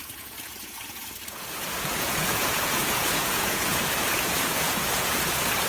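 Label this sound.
stream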